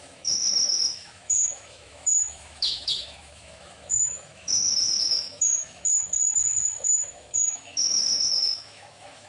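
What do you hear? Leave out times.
Caged kolibri ninja sunbird singing.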